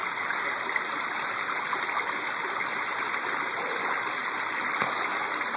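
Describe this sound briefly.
Shallow river current running over rocks: a faint, steady rush of water.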